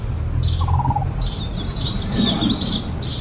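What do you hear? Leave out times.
Horses walking on grass, their hooves thudding softly.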